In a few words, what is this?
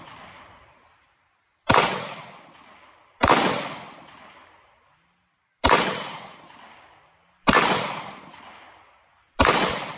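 pistol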